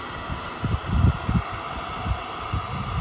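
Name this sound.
heat gun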